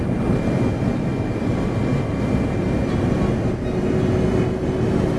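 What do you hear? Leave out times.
Airbus A330-300 cabin noise on final approach, heard from a window seat beside the engine: a steady deep roar of engine and airflow, with a faint high whine that drifts slowly up and down in pitch.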